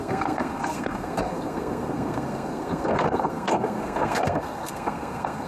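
Steady vehicle noise with several short knocks and clatters, clustered about three and four seconds in.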